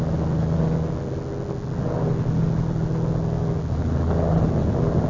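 Steady low drone of a Douglas Dakota's twin piston engines in flight, heard from inside the cabin.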